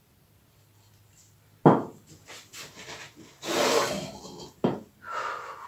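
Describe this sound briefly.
Handling noise from a paint-filled plastic cup being flipped down onto a stretched canvas and lifted off.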